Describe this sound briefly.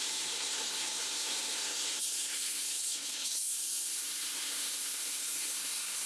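Bench belt grinder's abrasive belt grinding steel: a steady hiss over the motor's hum, with a few short breaks where the metal comes off the belt.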